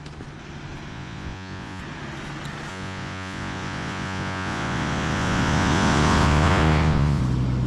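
A motor vehicle approaching and passing: a low engine drone with tyre noise that builds steadily to a peak about six and a half seconds in, then eases off.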